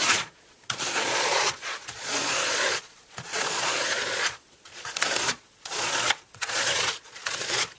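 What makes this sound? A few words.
floral foam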